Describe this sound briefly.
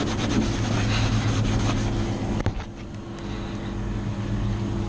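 A rag wiping over the dirt bike's plastic fender and side panel with scratchy rubbing strokes, over a steady machine hum.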